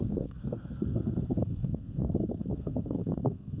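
Wind buffeting the microphone outdoors: a low, rumbling noise with irregular short gusts.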